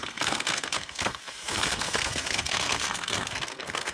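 A large paper bag rustling and crackling with dense, irregular crinkles as a cat scrambles and plays inside it.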